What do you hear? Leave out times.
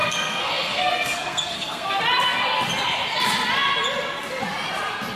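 Voices calling out across an echoing sports hall during a floorball game, mixed with the sharp clacks of plastic sticks and ball and footfalls on the court floor.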